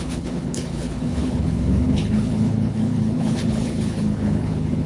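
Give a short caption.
Steady low mechanical hum, like an appliance or fan running.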